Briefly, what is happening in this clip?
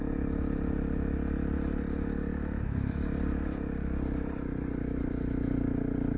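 2018 Honda CRF250L single-cylinder four-stroke engine running steadily under way. The pitch holds mostly level, with brief changes in revs a couple of times.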